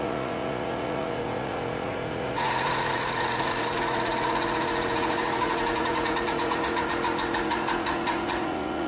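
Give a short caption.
A steady machine hum runs throughout.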